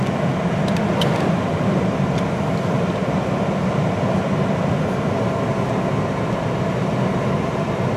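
Steady road and engine noise of a vehicle driving at an even speed, heard from inside the cabin.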